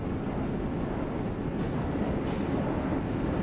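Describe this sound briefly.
Berlin U-Bahn F87 train heard from inside the car while running: a steady rumble of wheels and running gear on the track, with scattered clicks.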